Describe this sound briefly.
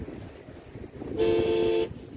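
Wind buffeting the microphone at the seashore.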